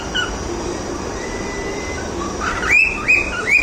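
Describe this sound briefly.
Pet cockatiels chirping and calling.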